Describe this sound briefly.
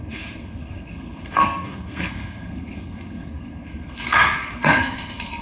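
Aerosol spray paint can (Rust-Oleum camouflage spray) spraying in many short hissing bursts as a freehand camo pattern is laid on.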